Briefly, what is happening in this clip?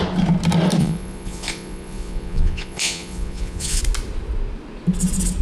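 Drawing supplies such as markers being handled on a desk: a string of sharp clicks and taps and short scraping rustles.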